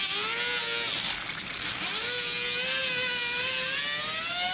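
Hand-held disc grinder grinding rust and paint off a pickup's rocker panel area down to bare metal for welding. It makes a high whine whose pitch sags under load, drops away about a second in, then winds back up and climbs slowly.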